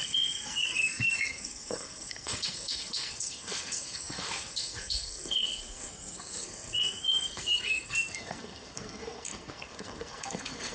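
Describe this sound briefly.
Forest birdsong.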